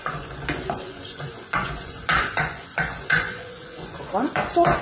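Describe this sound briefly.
Diced pancetta frying in butter in a skillet, sizzling, while a spoon stirs it, scraping and knocking against the pan in repeated irregular strokes.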